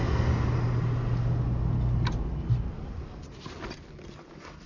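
Gas furnace's induced-draft inducer motor running with a steady hum and rush of air. The gas valve has no power yet, so the burner does not light. A little over one and a half seconds in, the hum cuts off and the fan winds down, with a few light clicks.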